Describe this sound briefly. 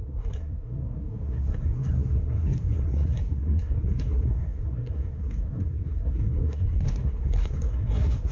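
Steady low rumble of a car driving on a sand-strewn desert road, its tyre and wind noise, with a few short knocks as it goes.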